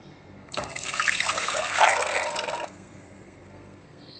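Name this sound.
water pouring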